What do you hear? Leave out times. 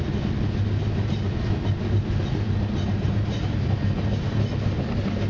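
Canadian Pacific freight train rolling along, heard from on board: a steady loud rumble with a low hum, and frequent clicks and knocks of the wheels on the rails.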